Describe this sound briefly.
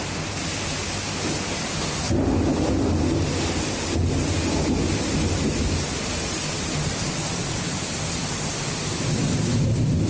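Heavy rain as a steady loud hiss.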